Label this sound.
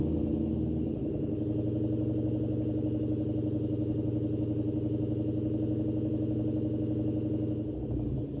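car engine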